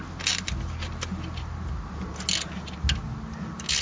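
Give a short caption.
Ratchet socket wrench clicking in several short bursts, tightening a nut down on the newly installed alternator's connections.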